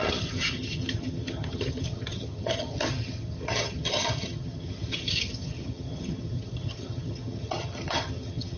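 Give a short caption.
Gloved hands handling slices of raw tuna and plastic food trays: soft rustling and scattered small clicks and taps.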